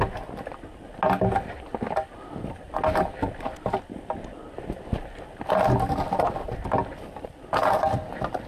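Footsteps crunching through snow, with irregular louder crunches every second or two.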